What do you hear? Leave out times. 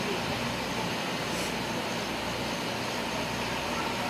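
Steady outdoor city rumble of running engines and traffic noise, with a faint steady hum.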